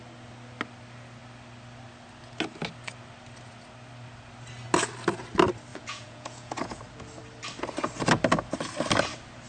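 Hard plastic clicks and rattles of the Corolla's glove box and cabin filter housing parts being handled and clipped back into place: a few single clicks, then two busier clusters of clicking in the second half, over a faint steady low hum.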